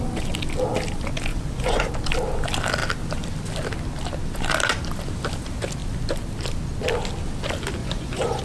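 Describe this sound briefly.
Doberman chewing raw pork skin: irregular biting and chewing clicks.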